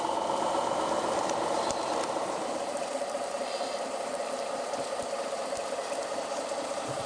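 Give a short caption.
Small engine running steadily with a fast, even chatter.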